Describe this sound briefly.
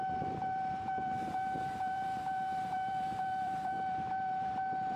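Railway level crossing warning alarm sounding one steady high tone without a break, over a low rumble.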